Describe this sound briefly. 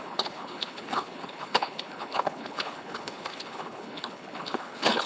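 Irregular light clicks and taps of small screws, nuts and a clear plastic plate being handled and fitted by hand on a desktop CNC frame.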